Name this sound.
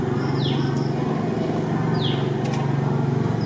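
bird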